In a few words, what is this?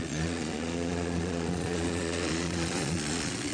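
backhoe loader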